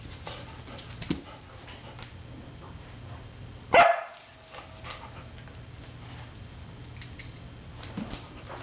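A Border Collie gives a single short, loud bark about three and a half seconds in.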